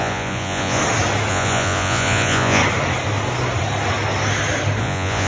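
1/8-scale electric RC truggies racing on dirt: motors whining up and down as they accelerate and brake, over a steady noise of tyres and the track.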